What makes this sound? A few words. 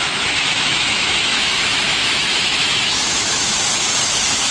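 waterfall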